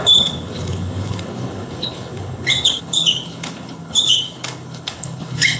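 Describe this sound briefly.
Whiteboard marker squeaking on a whiteboard as letters are written: short high squeaks that slide down in pitch, coming in several clusters with pauses between.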